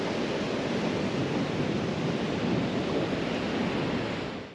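Ocean surf breaking on a sandy beach, a steady wash of waves with some wind on the microphone; it cuts off suddenly near the end.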